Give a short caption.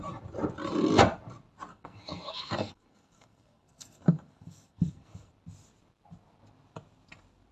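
Metal twist-off lid being screwed onto a glass pickle jar.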